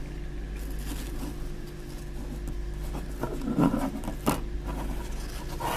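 Handling noise of fingers touching and moving a thin gold-plated skeleton leaf: light rustles and scrapes, with a few louder scraping clicks in the second half, over a faint steady hum.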